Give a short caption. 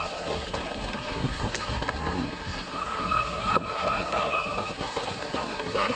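Mountain bike rolling over a rough trail: steady tyre and wind noise with the frame rattling and knocking over bumps.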